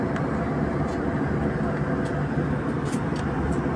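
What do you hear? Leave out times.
Steady drone of an airliner's turbofan engines and airflow heard inside the passenger cabin in flight.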